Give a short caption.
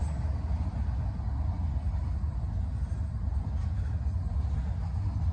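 Freight train cars (covered hoppers and tank cars) rolling past at a grade crossing: a steady, heavy rumble of steel wheels on the rails.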